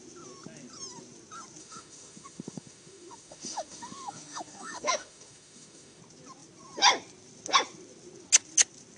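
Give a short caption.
Six-week-old puppies playing: short, sharp yips and barks in two quick clusters, with faint squeaky whines in between.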